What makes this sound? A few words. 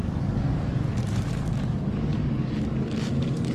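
motorcycle engine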